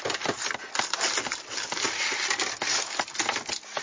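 Clear plastic wrap on a car stereo head unit crinkling, with many small clicks and knocks as the unit is handled and pushed into the dash opening.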